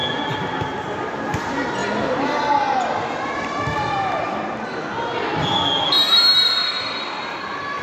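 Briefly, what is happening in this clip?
Indoor volleyball match: the crowd chatters and shouts, echoing in a large sports hall, under the sharp hits of the ball and squeaks and thuds of play. Several short, shrill whistle blasts come through at intervals.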